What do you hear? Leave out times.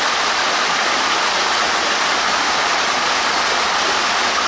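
Steady rush of stream water running, with three short bursts of quick, high bird chirps.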